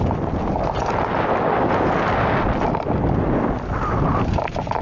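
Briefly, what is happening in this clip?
Mountain bike riding fast down rocky dirt singletrack: a steady, irregular clatter of tyres on loose gravel and the bike rattling over rocks and bumps.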